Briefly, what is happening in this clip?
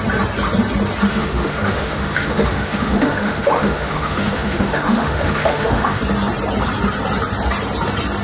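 Water pouring steadily into a koi pond from an inlet spout.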